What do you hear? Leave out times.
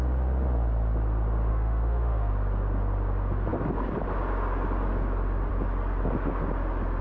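Akrapovič exhaust on a VW Golf 8 R's 2.0-litre turbocharged four-cylinder, heard at the tailpipes while it is driven gently in Race mode.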